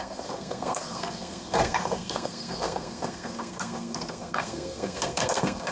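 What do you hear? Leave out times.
Stiga table hockey game in fast play: a dense, uneven clatter of the rods being pushed and spun, with sharper knocks from the puck and plastic players striking one another.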